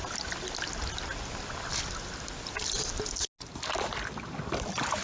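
Canoe paddles dipping in lake water: faint irregular splashes and water trickling off the blades, cut by a brief dropout about three seconds in.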